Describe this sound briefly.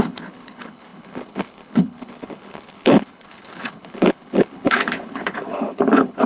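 Close handling noise from a black plastic barbed hose fitting being worked into a hole in a Sea-Doo hull by hand. A few scrapes and a single knock come first.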